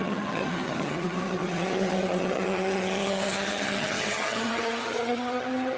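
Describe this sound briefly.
Historic Formula Junior single-seater racing car's engine passing close at speed.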